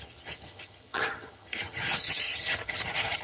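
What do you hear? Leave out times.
Rustling and scraping of an elastic neoprene belly band holster being handled, with scattered clicks and knocks as a pistol is worked into its pocket.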